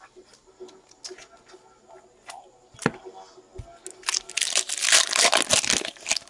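A foil trading-card pack being torn open, its wrapper crinkling in a dense crackle that lasts about three seconds in the second half. A single click comes a little earlier.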